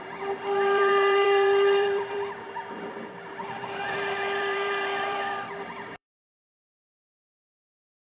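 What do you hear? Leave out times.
CNC router spindle running with a steady high whine as its bit cuts into the wood, with a wavering tone over it as the machine moves the bit.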